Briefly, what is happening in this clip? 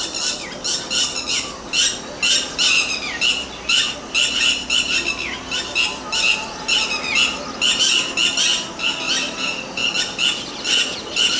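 Red-wattled lapwing giving its shrill alarm calls in a rapid, repeated series, each call dropping in pitch. These are mobbing calls aimed at the dogs.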